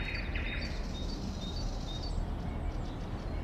jindrisska 18. inner yard
In the inner yard at Jindřišská street sings a nightingale, though just from the speakers placed in the passage. The yard is hosting the flower shop.
7 June 2011, 23:22